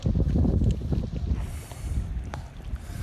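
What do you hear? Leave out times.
Wind buffeting the microphone in uneven gusts on a harbour quay.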